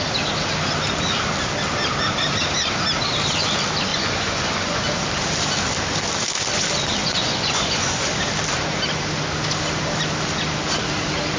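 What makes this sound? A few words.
bird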